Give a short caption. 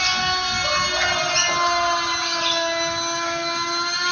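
A motor running with a steady pitched hum whose pitch wavers slowly up and down, with light clicks and knocks now and then.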